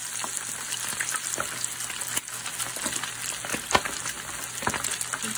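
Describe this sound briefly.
Red-battered chicken wings deep-frying in hot vegetable oil: a steady sizzling hiss with frequent sharp crackles and pops.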